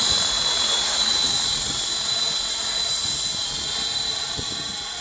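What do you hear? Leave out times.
Mikado Logo 800 Xxtreme electric RC helicopter spooling up.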